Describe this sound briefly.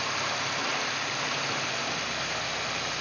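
Dandelion sphere fountain and its ring of arching jets spraying steadily: a continuous hiss and splash of falling water, with a low steady hum underneath.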